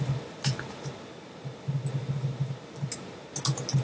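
A few faint, scattered computer keyboard keystrokes as code is typed, the clearest about two-thirds of a second in and a quick cluster near the end, over a faint on-and-off low hum.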